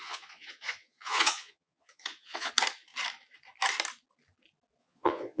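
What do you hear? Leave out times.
Cardboard product box being opened by leather-gloved hands: flaps and inner packing slide and scrape in a series of short rustling strokes.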